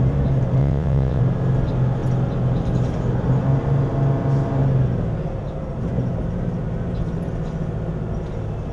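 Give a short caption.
City bus engine running, heard from inside the passenger cabin.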